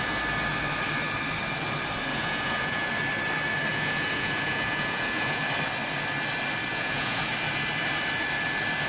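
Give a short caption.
Jet airliner engines: a steady whine with several high tones while an airliner comes in and lands.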